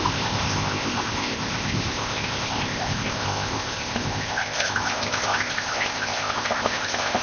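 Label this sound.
creek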